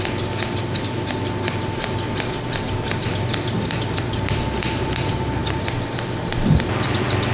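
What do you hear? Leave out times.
Curved grooming scissors snipping through a miniature schnauzer's facial hair.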